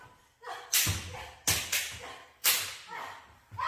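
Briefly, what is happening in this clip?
Kendo sparring: several sharp cracks of bamboo shinai striking each other and the armour, with heavy stamping footfalls on a wooden floor, echoing in a large hall.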